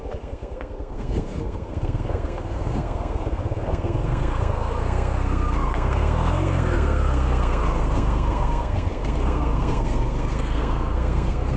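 Heavy motorcycle engine running as the bike rides a rough, broken road, its pitch rising and then falling about halfway through.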